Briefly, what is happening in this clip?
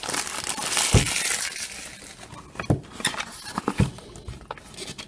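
Toy packaging being torn open by hand, with cardboard tearing and wrappers crinkling in a busy run of crackles and sharp clicks.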